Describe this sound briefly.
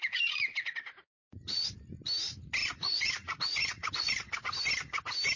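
Francolin calling: a rapid run of shrill repeated notes, each note falling in pitch, in about five bouts with brief breaks between them.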